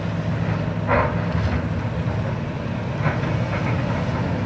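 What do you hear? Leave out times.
Kobelco hydraulic excavator's diesel engine running steadily under load while it digs rock and gravel from a river bank.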